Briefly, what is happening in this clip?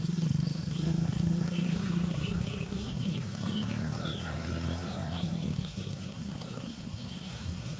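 Birds chirping in short high notes over a steady low rumble.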